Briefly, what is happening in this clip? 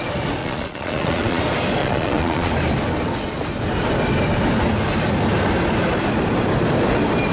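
Double-stack intermodal freight cars rolling past at close range: a steady, loud rumble and rattle of steel wheels on the rails, with high-pitched wheel squeal coming and going.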